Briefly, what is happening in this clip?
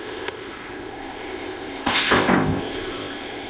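Automatic-loading CNC router running with a steady hum.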